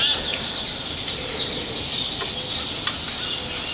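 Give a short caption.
A mixed flock of backyard songbirds chirping and calling over one another in a dense, continuous chatter.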